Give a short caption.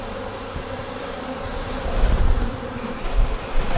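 A great many honey bees buzzing in a steady drone, a colony stirred up after being shaken out of its hive boxes.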